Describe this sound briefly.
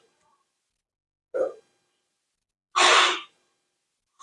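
A man breathing close to the microphone: four short breaths with silence between them.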